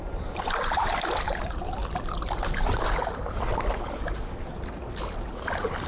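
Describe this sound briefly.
Water sloshing and splashing.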